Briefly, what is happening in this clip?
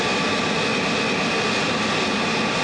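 Jet turbine noise, a loud steady whine and rush, as the F-100 Super Sabre is started from a ground air-start cart connected by hose.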